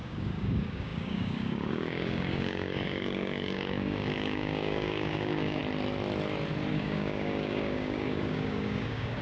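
Street traffic at an intersection: a truck's engine runs close by as a steady drone that starts about a second in, with motorcycles and cars passing.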